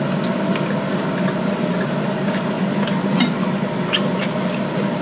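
Knife and fork clicking and scraping on a plate while cutting steak: scattered light clicks, with one sharper click about three and a half seconds in, over a steady low hum.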